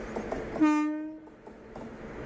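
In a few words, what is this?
train horn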